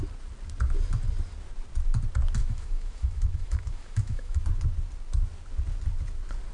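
Typing on a computer keyboard: an irregular run of keystroke clicks.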